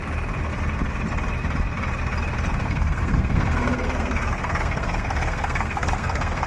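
Sonalika DI-50 RX diesel tractor engine running steadily as the tractor pulls a trailer through a wet, muddy field.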